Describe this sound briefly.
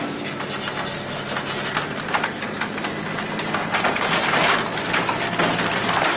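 Tractor engine running.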